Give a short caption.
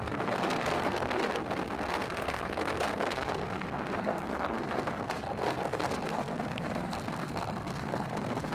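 Antares rocket launch heard from a distance through a phone's microphone: a steady rushing roar with a fine crackle running through it as the rocket climbs.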